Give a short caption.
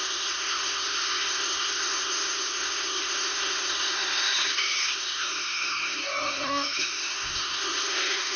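Handheld rotary tool running continuously while drilling holes through a fiberglass bulkhead.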